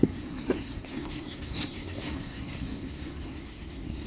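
A bird chirping, a quick run of short high rising-and-falling notes at about three a second, with a single soft knock just after the start.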